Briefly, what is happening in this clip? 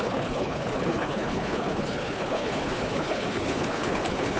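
Model steam locomotive, a J39 0-6-0 goods engine in BR black, running along the track with a train of goods wagons, the wheels clicking lightly over the rail joints. A steady background noise of a busy exhibition hall lies under it.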